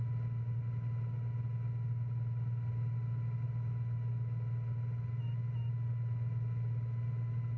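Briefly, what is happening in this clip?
Single-engine light aircraft's piston engine and propeller droning steadily in cruise flight, heard inside the cockpit as a loud, unchanging low hum with a thin steady high whine above it.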